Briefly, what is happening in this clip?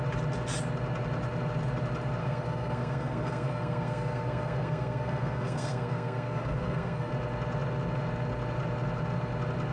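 Benchtop drill press running steadily, a continuous motor hum with a few faint clicks as the countersink cutter and workpiece are handled.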